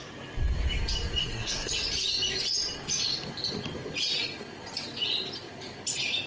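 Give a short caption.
A flock of caged lovebirds, masked-lovebird colour mutations, chattering with constant high chirps.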